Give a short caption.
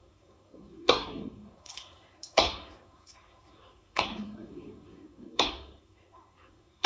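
Adult voices saying single letter sounds (phonemes) one at a time from a phonics chart.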